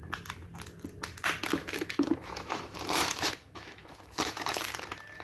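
Plastic wrap on a smartphone box being cut and peeled off by hand, crinkling and tearing in irregular bursts that grow denser toward the end.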